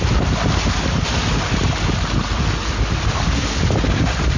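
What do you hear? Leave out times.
Wind buffeting the microphone from a moving vehicle's side window, over the rumble of tyres on a rutted dirt road, with frequent knocks and rattles as the vehicle jolts over the ruts.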